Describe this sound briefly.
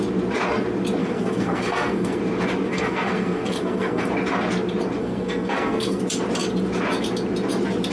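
Light, irregular metal clicks and taps of hand tools working on the mechanism of a 1914 Singer 127 vibrating shuttle sewing machine, over a steady low hum.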